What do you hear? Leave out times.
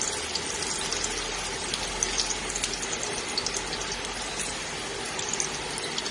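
Sliced garlic sizzling steadily in hot cooking oil in a pot, stirred with a silicone spatula.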